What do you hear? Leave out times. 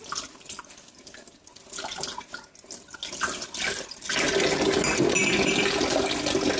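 Ceramic mugs being washed by hand in a stainless steel sink.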